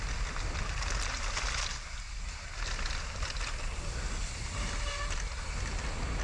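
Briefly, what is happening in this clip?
Wind rushing over a GoPro action camera's microphone during a mountain bike descent of a wet, muddy trail, with a continuous low rumble from the bike over the ground.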